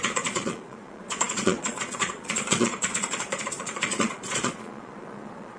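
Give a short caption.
Fast typing on a mechanical keyboard.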